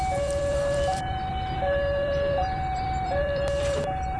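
Level-crossing warning alarm sounding a steady two-tone signal, high and low notes alternating about every three-quarters of a second. Under it is the low rumble of a train passing close by: a CC201 diesel locomotive hauling passenger coaches.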